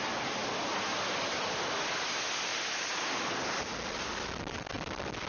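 Steady jet roar from an AV-8B Harrier II's Rolls-Royce Pegasus turbofan, an even rushing noise that eases slightly about three seconds in.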